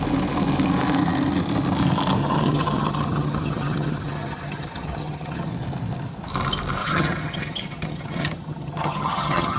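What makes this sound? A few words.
kettle and spoons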